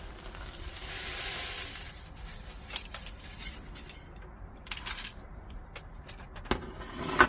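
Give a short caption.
Handling noise from a small plastic nursery pot of gritty succulent soil.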